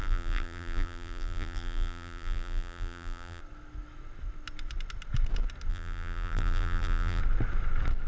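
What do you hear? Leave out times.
Mountain bike descending a dirt downhill trail: wind buffeting the handlebar-mounted camera's microphone, with the rumble of knobby tyres and the rattle and knocks of the bike over bumps.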